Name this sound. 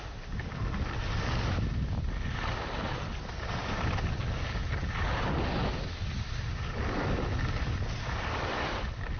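wind, skis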